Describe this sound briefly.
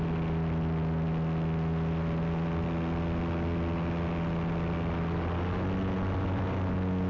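Model Cessna's motor and propeller running loud and steady, close to the onboard camera.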